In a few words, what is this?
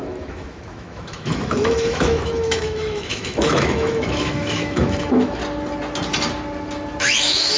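angle grinder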